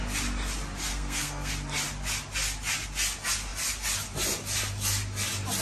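Rubber grooming brush scrubbing back and forth over a wet goat's coat, a steady rhythm of about four rasping strokes a second.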